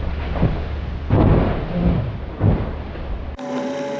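A few soft thumps and rustles over a low rumble, the loudest about one and a half seconds in; near the end a steady hum starts.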